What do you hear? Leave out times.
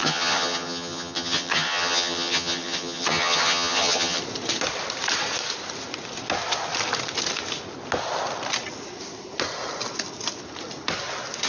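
Broadaxe chopping into a birch log.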